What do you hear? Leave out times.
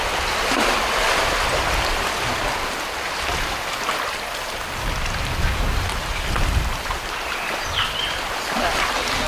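Seaside ambience: sea water washing against a rocky shore in a steady wash, with gusts of wind rumbling on the microphone now and then.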